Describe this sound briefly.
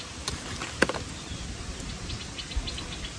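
Outdoor forest ambience: a steady hiss with a few sharp clicks.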